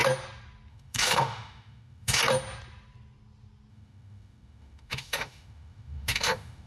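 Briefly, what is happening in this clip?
Air-shift knob of an Eaton Fuller 18-speed transmission being switched back and forth on shop air to test the slave valve: a series of sharp clicks, each with a short hiss of air.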